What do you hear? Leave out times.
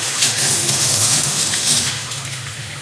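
Tap water running from a faucet into a stainless steel sink, splashing off a baby chimpanzee's hands and body, over a steady low hum.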